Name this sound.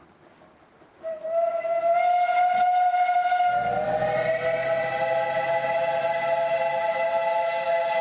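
steam whistle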